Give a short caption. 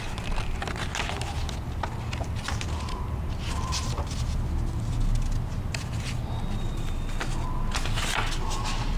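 Paper being handled: a note card and book pages rustling and crinkling.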